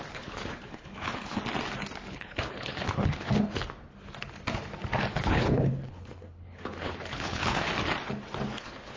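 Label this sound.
frying pan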